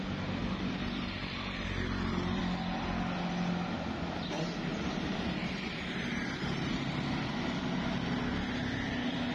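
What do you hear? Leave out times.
Road traffic on a highway: heavy trucks and motorbikes passing steadily, a continuous rush of engines and tyres with engine hum swelling and fading as vehicles go by.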